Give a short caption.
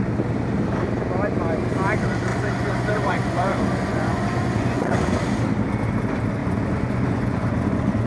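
Motorcycle engines idling steadily in a group.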